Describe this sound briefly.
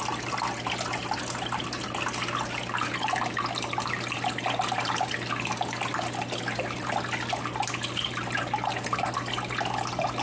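Water trickling and dripping into a paludarium's water section, a continuous run of small irregular plinks and splashes over a steady low hum.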